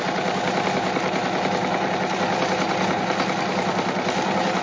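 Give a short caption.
Pfaff electric sewing machine running steadily as it sews a straight-stitch seam.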